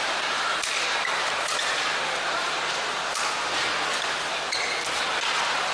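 Badminton rally: about five sharp smacks of rackets striking the shuttlecock, a second or more apart, with a few short shoe squeaks on the court over a steady arena hum.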